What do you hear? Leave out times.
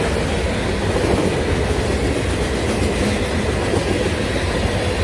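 Freight cars, covered hoppers and boxcars, of a long freight train rolling past close by: a steady, loud rumble of steel wheels on the rails.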